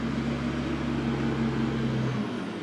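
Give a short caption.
Heavy truck's diesel engine running and speeding up and slowing down several times.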